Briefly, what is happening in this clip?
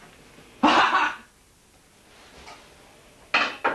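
Loud clattering knocks in three sudden bursts.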